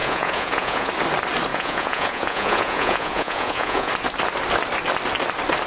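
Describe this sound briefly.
Audience applauding, a dense, steady clapping that keeps an even level throughout.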